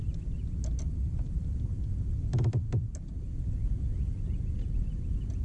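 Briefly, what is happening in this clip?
Steady low rumble of a fishing kayak under way on open water.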